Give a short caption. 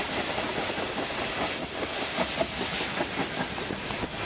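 Iowa Interstate freight train's flatcars and tank cars rolling past with a steady rumble and wheel clatter over the rail joints.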